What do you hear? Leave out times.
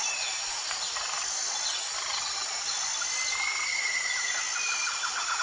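Outdoor insect chorus.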